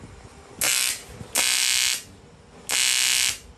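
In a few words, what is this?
TIG welder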